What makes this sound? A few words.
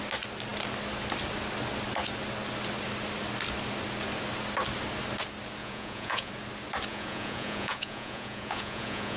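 playing cards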